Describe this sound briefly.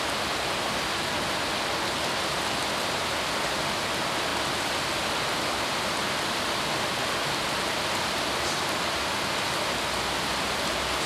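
Steady, even background hiss that does not change, with a few faint ticks in it.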